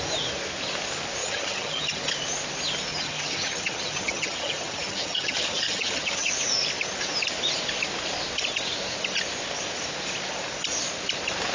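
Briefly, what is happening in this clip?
Outdoor birdsong: many small birds chirping in short, sharp notes throughout over a steady background hiss, with a few longer, fuller calls now and then.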